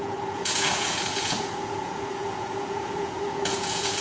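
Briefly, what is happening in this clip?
Stick arc welding tacking a round steel-rod grill grate.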